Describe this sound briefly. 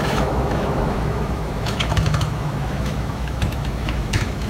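Typing on a laptop keyboard.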